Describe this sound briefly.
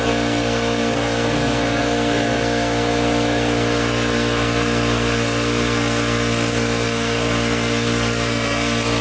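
Honda engine-driven water pump running steadily, its small four-stroke engine giving a constant hum.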